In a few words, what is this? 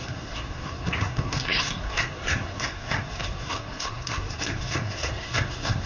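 marker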